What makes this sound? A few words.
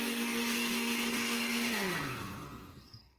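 blender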